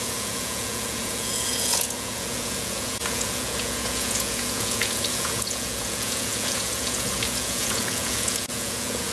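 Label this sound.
frying onions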